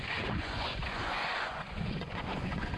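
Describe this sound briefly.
Wind rushing over the camera microphone during a fast run down a snow-covered piste.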